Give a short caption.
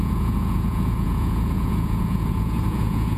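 Cessna 172's piston engine and propeller droning steadily in cruise, heard inside the cabin.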